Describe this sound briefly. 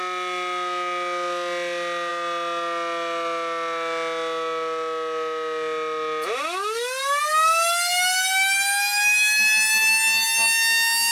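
Federal Signal C5 siren sounding: it starts abruptly with a fast rise.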